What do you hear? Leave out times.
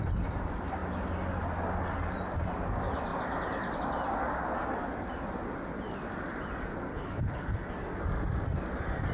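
Irish Rail 22000 class diesel multiple unit pulling away into the distance.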